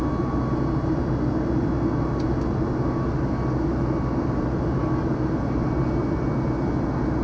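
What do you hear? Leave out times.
Steady cabin drone of a Boeing 737 MAX in flight, heard from a window seat over the wing, with a faint steady high whine from its CFM LEAP-1B turbofan engines.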